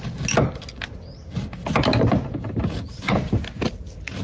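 Kitchen utensils knocking and clinking against a bowl as onion and chili go into a fish marinade. There is a sharp knock about half a second in, a quick cluster of clinks around two seconds, and two more knocks past three seconds.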